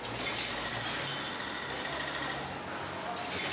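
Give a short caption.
Vertical form-fill-seal packaging machine running: a steady mechanical clatter over a low hum.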